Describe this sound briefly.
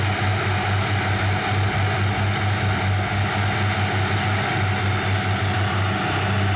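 Two Deutz-Fahr Agrotron tractors working in the field under load, each pulling a rotary harrow and seed drill combination, their engines running at a steady drone that does not let up.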